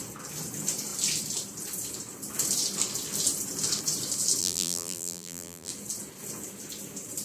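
Shower head spraying water, splashing on a person and the tiled stall, hissing steadily and rising and falling in level.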